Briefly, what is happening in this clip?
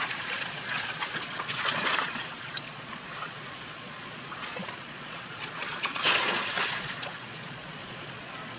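Water splashing and sloshing as a macaque swims through a pool, over a steady trickle.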